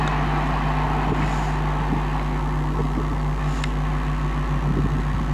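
Freight train running past, heard faintly as a steady low drone with a few faint clicks.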